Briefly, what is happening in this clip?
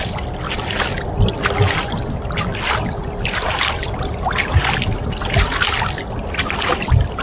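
Kayak paddle strokes: the blades dip and swish through calm lake water in a steady, even rhythm, alternating sides, with occasional low knocks.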